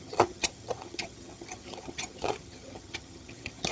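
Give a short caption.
A man chewing a piece of fermented skate close to the microphone.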